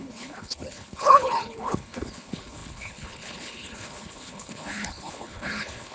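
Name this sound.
farm animal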